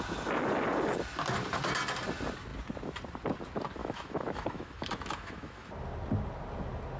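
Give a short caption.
Strong wind buffeting the microphone in loud gusts.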